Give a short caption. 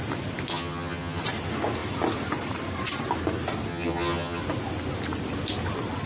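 Close-up mouth sounds of a person eating chicken curry and rice by hand: soft chewing with scattered short clicks and smacks, all fairly faint.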